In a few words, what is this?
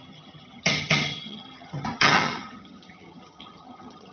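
pot lid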